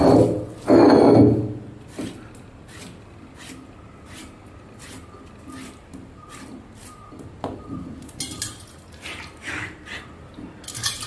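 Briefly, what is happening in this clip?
Stone roller grinding a coarse coconut mixture on a flat grinding stone (ammikkallu).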